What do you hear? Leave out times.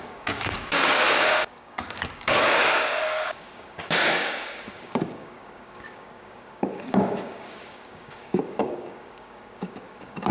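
Paslode 16-gauge angled finish nailer firing nails into door trim.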